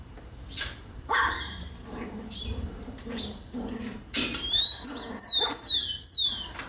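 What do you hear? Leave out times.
Rufous-collared sparrow (tico-tico) singing.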